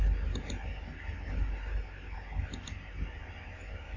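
Computer mouse clicks: two quick double-clicks about two seconds apart, over a low background rumble.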